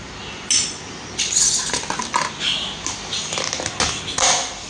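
Steel spoon clinking against a small steel bowl, with scattered light clicks and two sharp knocks, one about a second in and a louder one near the end, as a plastic tub is pressed shut.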